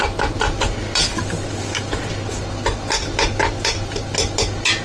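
Light clicks and knocks of a stainless-steel pot and its handle as a hand works chicken pieces in it: a quick run of about six taps, a pause of a second or two, then about eight more.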